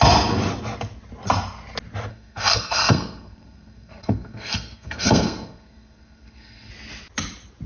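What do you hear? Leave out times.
Engine cylinders being set onto the crankcase of a Rotax 787 two-stroke: an irregular run of metal clunks, knocks and short scrapes.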